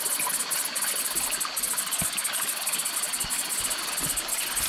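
Night-calling insects stridulating: a fast, high-pitched pulsed trill, many pulses a second, over a thin steady high tone.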